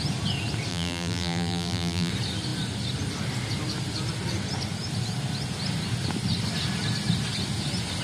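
Birds chirping faintly, many short high calls scattered throughout, over a low steady rumble.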